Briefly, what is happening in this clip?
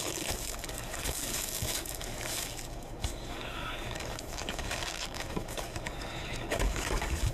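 Tearing and crinkling as a Panini Donruss basketball hobby box is unsealed and its foil card packs are handled and ripped open.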